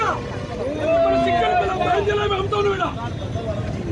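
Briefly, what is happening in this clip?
Several voices talking over one another amid crowd chatter, with a steady low hum beneath.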